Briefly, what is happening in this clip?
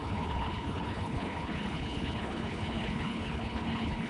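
Meitetsu 5000 series electric train heard from inside the passenger car at high speed. The traction motors whine steadily over the rolling noise of wheels on rail.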